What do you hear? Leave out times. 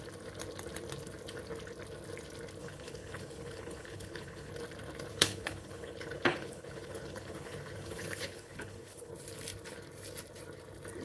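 Meat, onion and grated tomato frying in a pressure-cooker pot on a gas hob: a low, steady sizzle and hum with a few light clicks.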